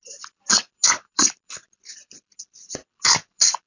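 Stiff cardboard oracle cards being handled: short crisp snaps, in two groups of three, with near silence between.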